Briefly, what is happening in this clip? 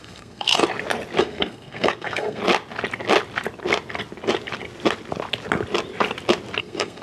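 Close-miked chewing of crispy fried chicken, the coating crunching.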